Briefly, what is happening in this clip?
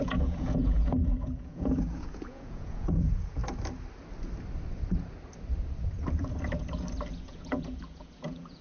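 Canoe landing at a rock ledge: a string of knocks and bumps from the hull and the gear in it as a paddler climbs out and holds the gunwale, over a low rumble.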